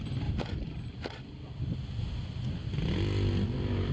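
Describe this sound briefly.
Trials motorcycle engine running and blipping on a steep rock climb.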